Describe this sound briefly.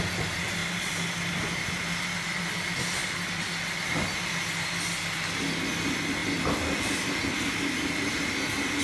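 Automatic liquid filling and capping line running: a steady mechanical hum and hiss with a constant high whine, and occasional short clicks.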